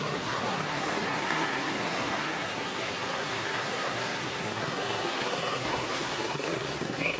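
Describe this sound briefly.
Street ambience: a steady wash of traffic noise from passing motorbikes and vehicles, with voices talking in the background.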